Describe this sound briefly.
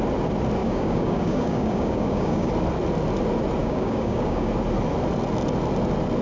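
Steady low rumble inside a stationary car's cabin, unchanging throughout.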